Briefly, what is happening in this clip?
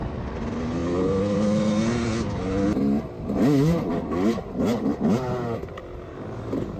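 Dirt bike engine being ridden hard, revving up and dropping back again and again with the throttle and gear changes.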